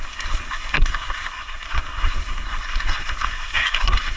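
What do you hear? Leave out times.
Mountain bike riding fast down a rough dirt forest trail, heard from a camera on the bike or rider: continuous rattling and clattering of the bike with frequent knocks over roots and rocks, tyres rolling on dirt, and wind rumbling on the microphone. Several heavier jolts stand out.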